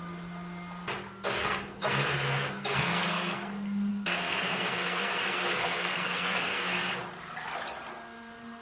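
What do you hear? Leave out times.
Brushless motor of a 3D-printed RC jet boat whining as it drives the jet pump in a bathtub, with water churning and spraying from the jet.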